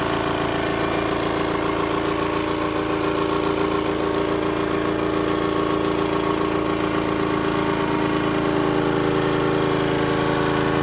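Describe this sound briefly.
DeWalt DW788 20-inch variable-speed scroll saw running steadily with a loud mechanical run.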